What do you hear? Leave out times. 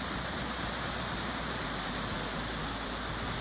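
Waterfall: a heavy flow of brown water pouring over rock ledges in a loud, steady rush.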